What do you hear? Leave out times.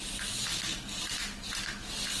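Micro RC racing car's tiny electric drive motor and gears whirring in short bursts, swelling and dropping as it drives. Rapid sharp clicks run throughout.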